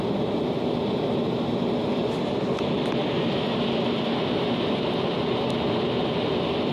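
Steady mechanical hum with a rushing noise, unchanging throughout, with a few faint clicks about halfway through.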